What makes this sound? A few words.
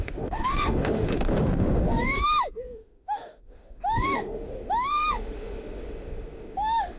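wind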